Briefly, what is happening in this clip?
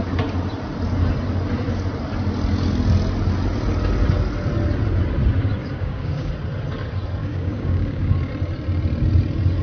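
Steady road traffic noise, with the low rumble of a large vehicle's engine running throughout.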